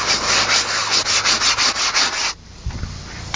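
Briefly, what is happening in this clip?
Hand scrub brush scrubbing a wet, foamy cloth seat in fast back-and-forth strokes.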